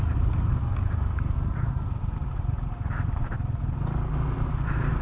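Yamaha NMAX 155 scooter's single-cylinder engine running while being ridden: a steady low rumble of engine and riding noise with a few faint ticks.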